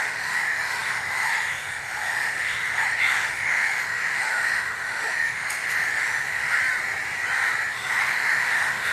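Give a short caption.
Din of a large flock of birds calling over one another, a dense, unbroken chatter that holds steady throughout.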